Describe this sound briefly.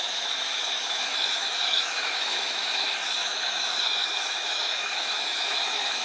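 Electric blender running steadily at high speed, blending chopped fruit into juice, with a constant high whine over the motor noise.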